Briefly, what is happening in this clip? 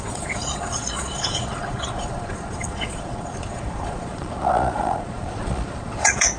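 Solvent being poured into a Soxhlet extractor.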